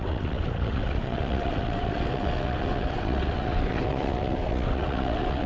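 Newport 3 hp electric outboard driving an inflatable skiff, with water rushing and wind on the microphone; the motor's steady whine comes in about a second in and holds.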